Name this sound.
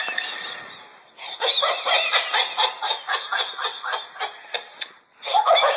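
laughter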